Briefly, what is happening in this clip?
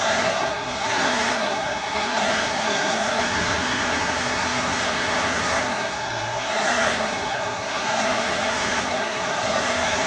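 A 2011 VW Amarok's 2.0-litre twin-turbo four-cylinder diesel, parked and held at raised revs of about two to three thousand rpm, the revs dipping and climbing back again several times. Heard from inside the cab.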